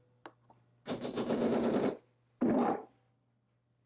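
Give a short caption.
Antique cast-iron Clipper No. 3 belt lacer being worked by hand: several bursts of rapid metallic clatter.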